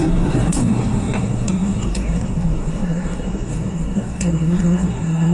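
Sharp metal clicks and clinks of small engine parts and tools as a spring-loaded gear-shift part is hooked and pulled into place on a motorcycle engine, about six clicks spread over the first few seconds, the loudest two in the first second, over a steady low hum.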